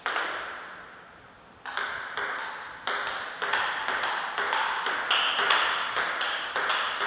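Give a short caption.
Table tennis ball being hit back and forth, a quick series of sharp clicks with a short ringing as it strikes the bats and bounces on the table. The ball is in play for several rallies with short pauses between points.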